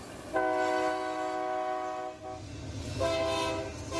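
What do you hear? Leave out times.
Diesel locomotive's multi-chime air horn.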